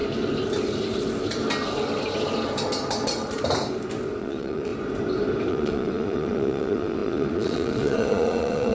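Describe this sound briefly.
A metal ladle clinking and scraping against a steel wok several times, irregularly spaced, over a steady loud background of the wok range and extractor hood running.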